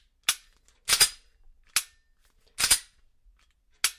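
Ruger SR9C 9mm pistol being dry-fired: six sharp metallic clicks of the trigger and action, two of them longer and louder.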